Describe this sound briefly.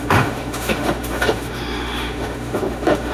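Light handling sounds of seasoning at the stove.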